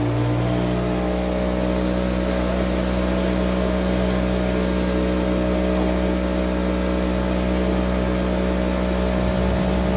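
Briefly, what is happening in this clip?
Home-built cotton candy machine's electric motor spinning its brass-and-Teflon spinner head.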